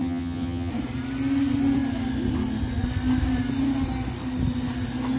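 Steady mechanical drone of the concrete pumping machinery running while wet concrete is pumped through the hose onto the slab.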